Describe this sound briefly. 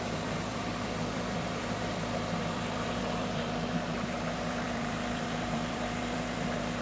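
Diesel engine of a wood chipper running steadily with a constant low drone.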